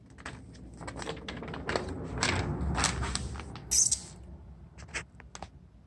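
Glossy paper flyer rustling and crinkling as it is handled and turned to the next page, in a run of short crackles with the loudest crinkle about three and a half seconds in.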